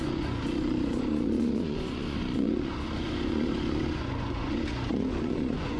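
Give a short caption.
Dirt bike engine running under changing throttle, its note repeatedly rising and falling, with scattered clicks and clatter.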